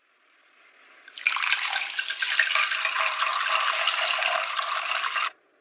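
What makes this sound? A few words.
wine pouring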